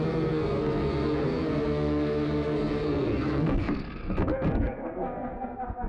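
A motor running steadily with several held pitches, which dies away about three seconds in, followed by a few sharp clicks and knocks.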